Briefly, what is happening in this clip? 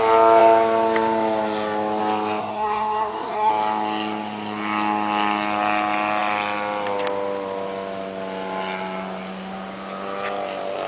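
A small propeller engine drones steadily, its pitch sinking a little and rising again as it goes.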